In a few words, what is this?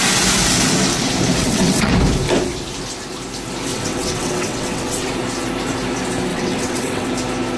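milling machine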